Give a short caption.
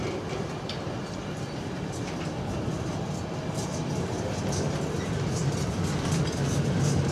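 Intermodal freight wagons carrying curtain-sided swap bodies rolling past.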